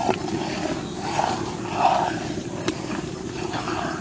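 Two kilos of milk heating in a large iron wok over a wood fire, giving a steady low rumbling hiss, while a ladle stirs it with repeated scraping swishes. A single sharp clink comes about three seconds in.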